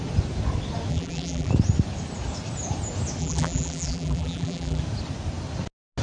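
Gusting wind buffeting the microphone as a low rumble, with a few thumps about one and a half seconds in, while small birds chirp briefly in short high notes in the middle. The sound drops out completely for a moment just after six seconds.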